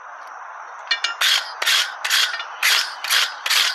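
Hand wire brush scrubbing a forged steel bar on the anvil, starting about one and a half seconds in, with about two strokes a second. A couple of sharp metallic clinks near the start.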